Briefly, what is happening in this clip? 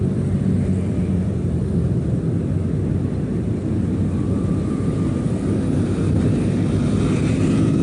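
Motorcycle engine running while being ridden, a steady drone whose pitch rises and falls slightly with the throttle.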